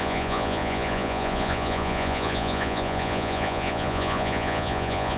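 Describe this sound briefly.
Fish aquarium's circulating water: a steady trickle with small drips, over a constant low hum.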